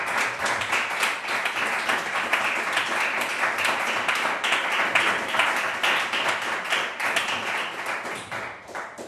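Audience applauding. The clapping thins out and dies away over the last few seconds.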